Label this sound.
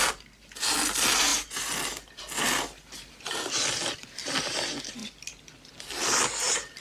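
slurping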